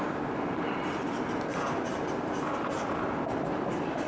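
Marker pen writing numbers on a whiteboard: a few faint, short scratching strokes.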